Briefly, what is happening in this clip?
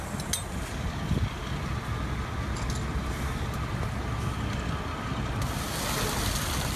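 Fire engine's diesel idling as a steady low rumble.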